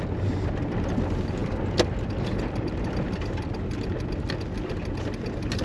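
Toyota motorhome driving over a rough, unpaved campground road: a steady engine and road rumble with a few sharp knocks or rattles from bumps.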